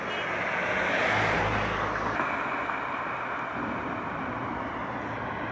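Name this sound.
road traffic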